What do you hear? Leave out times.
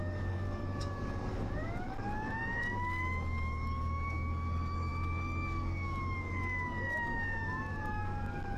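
Fire engine sirens wailing on a run, sweeping slowly up and down in long overlapping rises and falls.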